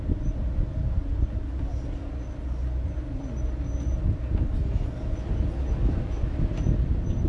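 Sightseeing tourist tram running, heard from on board: a steady low rumble with an engine hum.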